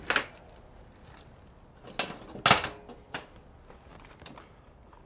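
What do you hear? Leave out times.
Metal hand tools clattering as they are rummaged through and handled.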